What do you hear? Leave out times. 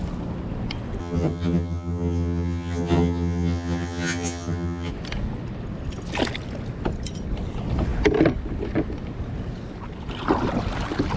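Wind buffeting the microphone and choppy water lapping against a kayak hull.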